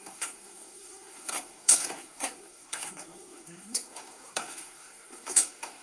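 Metal spatula stirring tomatoes in a metal pot, scraping and clinking against the pot's sides and base in irregular strokes, about one or two a second. A faint sizzle of the tomatoes cooking in a little oil and water runs underneath.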